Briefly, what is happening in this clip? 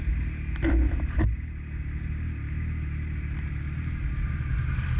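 Snowmobile engines running.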